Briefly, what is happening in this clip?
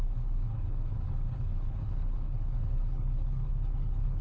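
Bedford YMQ coach's diesel engine running steadily at low speed, heard from the driver's cab as a continuous low drone.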